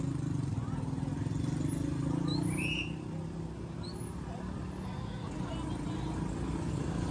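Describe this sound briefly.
Low steady engine and traffic rumble of slow-moving motorcycles and tricycles on a wet street.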